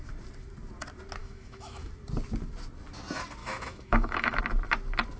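Light rustling and scattered small clicks of trading cards and packs being handled, with a louder stretch of rustling and knocking starting about three and a half seconds in.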